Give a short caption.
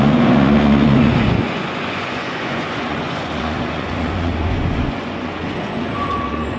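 Blue Peterbilt semi tractor's diesel engine running as it pulls an empty step-deck trailer past and away.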